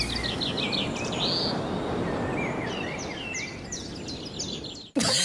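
Countryside ambience: small birds chirping in short repeated calls over a soft steady hiss. It cuts off abruptly about five seconds in, giving way to louder sound.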